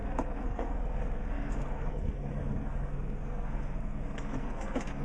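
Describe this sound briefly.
Helicopter circling overhead: a steady, loud, low rotor and engine drone that goes on without a break.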